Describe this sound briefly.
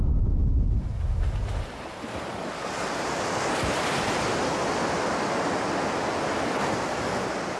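Waves washing onto a sandy beach, a steady hiss of surf.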